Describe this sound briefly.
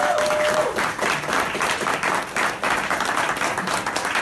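Audience applauding.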